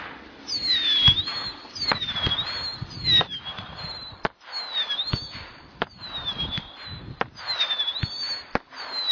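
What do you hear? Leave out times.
Brightstar 'Dynasty' multi-shot firework going off.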